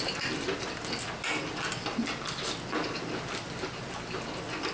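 Crispy fried croaker being picked apart by hand and eaten: faint scattered crackles and small clicks of the fried crust and bones, with one sharper snap about one and a half seconds in.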